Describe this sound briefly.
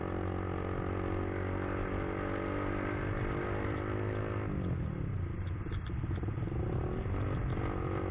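Suzuki GSX-R150 single-cylinder engine through a CLDX Monster aftermarket exhaust, heard from the saddle while riding.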